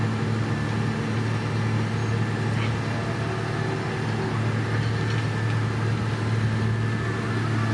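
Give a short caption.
Heavy diesel engines of a dump truck and an asphalt paver running at a steady, even drone while the truck's bed tips up to feed gravel into the paver.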